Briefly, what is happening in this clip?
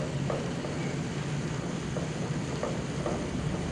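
Steam locomotive passing.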